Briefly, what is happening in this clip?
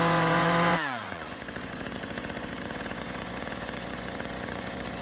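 Echo CS2511-T top-handle chainsaw's 25 cc two-stroke engine, newly rebuilt with a replacement short block, held at high revs.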